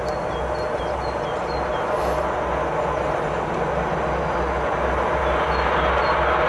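Diesel locomotive hauling a train of passenger coaches on approach, its engine drone and running noise growing steadily louder. A small bird chirps a run of short high notes twice, near the start and again about six seconds in.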